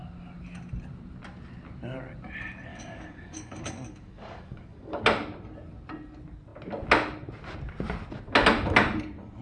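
Wisconsin VP4 air-cooled four-cylinder engine being hand-cranked and turned over without catching, with clunks from the crank and four loud rasping heaves in the second half. It is not yet getting fuel.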